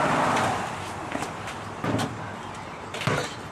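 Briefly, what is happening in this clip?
A basketball bouncing on a concrete driveway as it is dribbled, giving sharp, irregular thuds.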